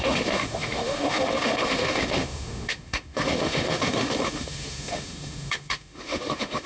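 Slotted metal spatula scraping and chopping scrambled eggs against an iron pan, a fast rasping clatter of strokes. A few sharp clanks come as the spatula strikes the pan, around the middle and again near the end.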